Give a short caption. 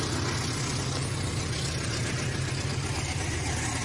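Diesel-electric locomotive hauling a passenger train past at close range.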